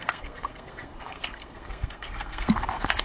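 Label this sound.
water splashing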